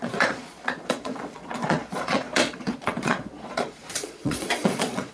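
Light plastic clicks and knocks from the battery compartment of a Sharp XE-A213 cash register as its cover and backup batteries are prised out by hand, a step in the factory reset. The clicks come irregularly, several a second.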